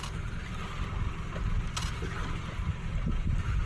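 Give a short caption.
Wind buffeting the microphone on a boat at sea: a low rumble that swells and eases in gusts, with a few faint clicks.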